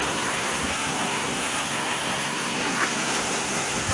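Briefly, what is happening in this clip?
Shallow rocky mountain stream flowing over stones: a steady, even rush of water.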